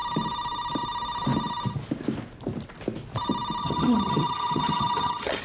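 Corded landline telephone ringing twice, each trilling ring about two seconds long with a short gap between them. Footsteps sound underneath.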